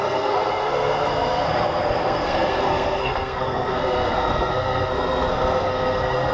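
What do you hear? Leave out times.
Motorcycle engine running while riding, its pitch slowly rising and falling with road speed.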